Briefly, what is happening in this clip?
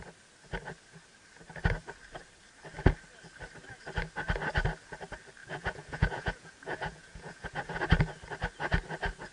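Helmet-mounted action camera knocking and rubbing against the rider's helmet in irregular clicks and thumps, jostled by the walking horse.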